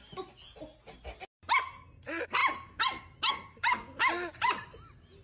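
A black-and-tan puppy barking in a quick run of about nine high-pitched barks, roughly two a second, starting just under two seconds in. It is play-barking at a larger dog.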